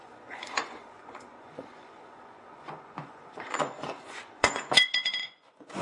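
Long-handled ratchet on a front axle nut, clicking in short bursts as the handle is swung back and forth. About four and a half seconds in come two sharp metal clinks that ring on briefly, as the tool comes off the nut.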